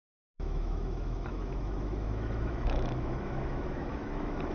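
Car driving, heard from inside through a dashcam: a steady low road and engine rumble that starts suddenly about half a second in. A short sharp knock stands out about three seconds in.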